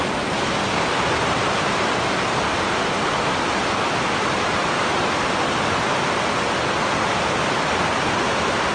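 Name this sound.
river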